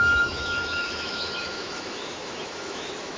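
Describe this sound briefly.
Outdoor ambience of steady background noise with faint bird chirps.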